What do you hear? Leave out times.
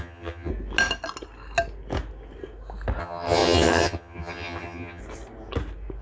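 Eating cabbage soup with a metal spoon and bread: close-up chewing and biting.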